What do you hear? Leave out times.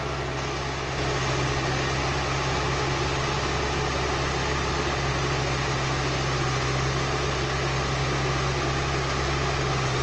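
Diesel engine of an L&T Komatsu crawler excavator running steadily as the machine drives down off a truck's flatbed.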